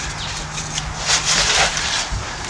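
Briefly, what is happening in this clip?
A paper seed packet being handled and opened: light rustling and a few small clicks.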